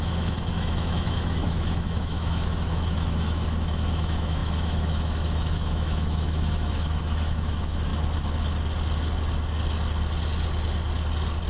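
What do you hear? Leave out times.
Scania R500's V8 diesel engine heard from inside the cab, running steadily with the truck loaded with 25 t of gravel.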